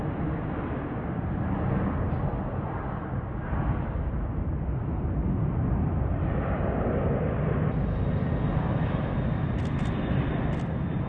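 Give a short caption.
Jet airliner engines at takeoff power, a loud steady rumble.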